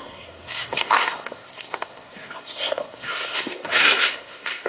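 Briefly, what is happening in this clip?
Kitchen knife slicing onion and red bell pepper on a wooden cutting board: irregular crisp cuts and taps of the blade on the board.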